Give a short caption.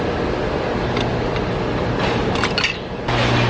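Loose brass fittings and valves clinking against each other as a gloved hand sorts through a bin of scrap metal, in scattered light clicks.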